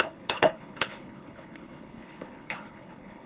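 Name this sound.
utensil and pot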